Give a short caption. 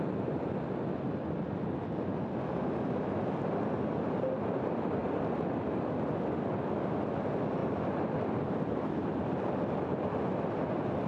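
Aprilia Tuono V4 1100's V4 engine running steadily on the move, under a heavy steady rush of wind noise on the microphone.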